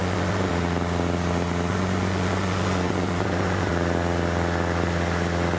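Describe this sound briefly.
Cessna 172 floatplane's piston engine and propeller in steady cruise, heard from inside the cabin as an even, unchanging drone.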